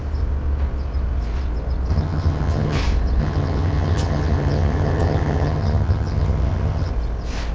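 Low, steady rumble of a freight train rolling slowly through a rail yard, with a few short, high chirps over it.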